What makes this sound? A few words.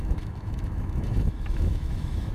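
rolling wheels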